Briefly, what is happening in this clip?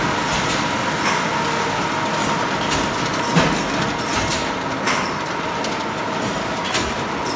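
Paper-finishing machine line running, its chain conveyors and pneumatic feeders moving sheets of card: a steady mechanical whir with a thin high hum and irregular sharp clacks and clicks.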